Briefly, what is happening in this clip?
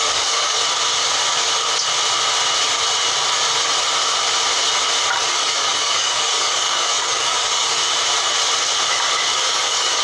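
Large vertical band saw running and cutting lengthwise through a log: a loud, steady hiss of the blade in the wood, with a few faint clicks and knocks now and then.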